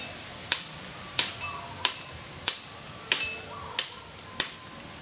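Machete chopping into a bamboo stalk: sharp, evenly spaced strikes, about one and a half a second, nine in all.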